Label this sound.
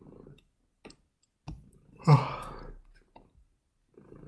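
cat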